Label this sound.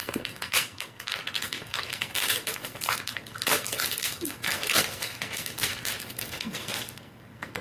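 packaging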